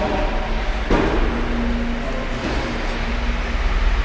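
Lamborghini Gallardo's V10 engine idling with a steady low rumble. There is a single sharp knock about a second in.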